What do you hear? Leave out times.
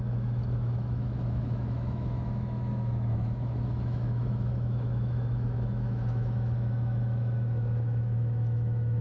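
Komatsu bulldozer's diesel engine running steadily and loudly with a deep, even hum.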